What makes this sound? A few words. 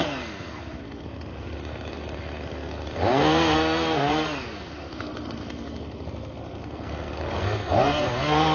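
chainsaw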